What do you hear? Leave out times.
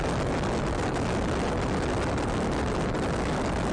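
Loud, steady wind rush buffeting the microphone of a camera mounted outside a Land Rover Discovery 2 as it drives along a paved road, with the vehicle's running noise buried in it.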